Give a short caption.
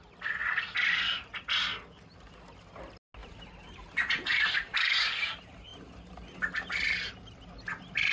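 Flock of caged Japanese quail calling: short, high-pitched calls repeating at irregular intervals, often in quick groups of two or three, over a faint steady low hum.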